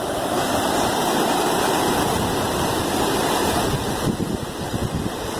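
Steady rushing of a flash-flooded creek running high and fast over its banks.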